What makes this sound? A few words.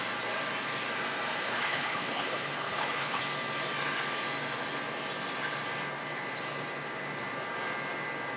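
machine hum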